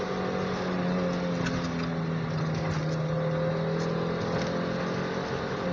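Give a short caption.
Opel Vectra GT's 2.0-litre four-cylinder engine heard from inside the cabin while driving.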